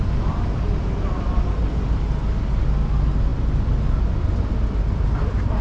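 Busy city street ambience: steady rumble of passing traffic, with faint voices of passers-by.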